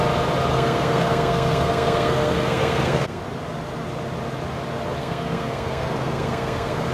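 Steady machine running noise with a constant hum, like engines running. It drops suddenly to a quieter level about two and a half seconds in, then slowly builds again.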